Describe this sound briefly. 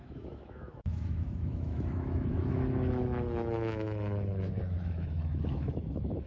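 Republic P-47 Thunderbolt's Pratt & Whitney R-2800 radial piston engine running as the fighter taxis past close by, its propeller note sweeping in pitch as it goes by. After a few abrupt cuts and a quieter stretch.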